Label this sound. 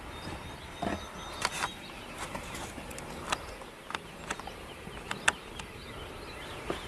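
bird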